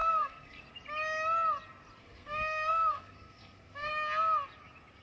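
Indian peafowl calling: a series of four loud, cat-like calls about a second and a half apart, each a single note that rises and falls.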